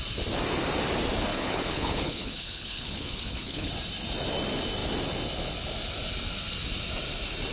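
Zip-line trolley running fast along the steel cable: a steady high-pitched whine with a rushing noise underneath, held at an even level throughout.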